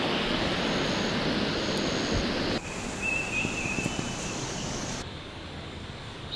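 Pine-forest ambience: a steady rustling hiss of wind in the trees, with a few short bird chirps in the second half. The background noise drops abruptly about two and a half seconds in and again about two seconds later.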